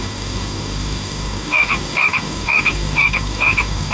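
Frog calling: a run of short croaks, about two a second, each a quick double note, starting a little under two seconds in.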